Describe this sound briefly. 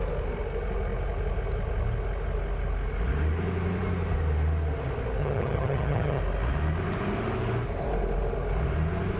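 Ford F-250 pickup's engine revving up and falling back several times as the truck crawls over a rutted off-road trail.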